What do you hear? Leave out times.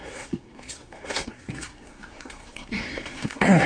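Close-miked eating sounds: irregular chewing and lip smacking, with scattered clicks and the odd clink of dishes or cutlery.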